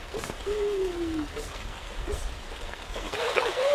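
Stream running steadily, with several long falling whine-like calls over it in the first half. After about three seconds the water hiss grows louder and quicker short rising-and-falling calls come in.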